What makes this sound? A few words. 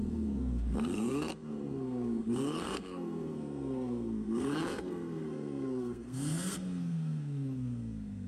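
car exhaust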